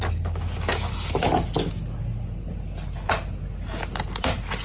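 A cash-envelope budget binder being handled: a few soft rustles and light clicks, with one sharp click about four and a half seconds in, over a low steady hum.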